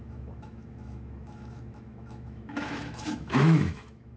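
A man gulping water from a large plastic jug, then lowering it with a loud breathy exhale and a short voiced 'ahh' of refreshment about three seconds in.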